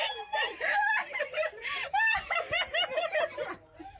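A woman laughing loudly amid excited voices, with a run of quick, repeated laugh pulses in the second half.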